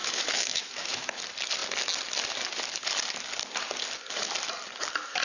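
A plastic courier bag and bubble wrap crinkling and rustling as they are handled by hand.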